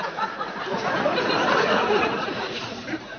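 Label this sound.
audience laughter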